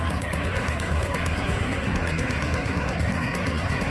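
Tracked rice combine harvester driving along a road, its diesel engine running steadily with a fast, even clatter.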